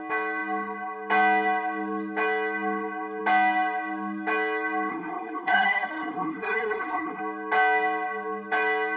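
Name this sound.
church bell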